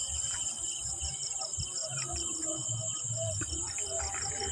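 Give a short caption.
Crickets chirring steadily at night in a fast, even pulse, over a constant high-pitched insect hiss.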